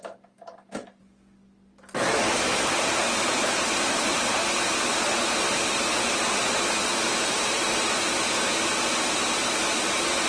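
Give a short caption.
A few clicks as the Ninja countertop blender's pitcher and lid are fitted.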